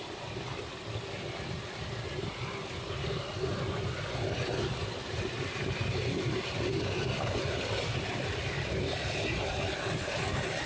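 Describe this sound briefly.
Floodwater pouring and splashing into a concrete sewer chamber.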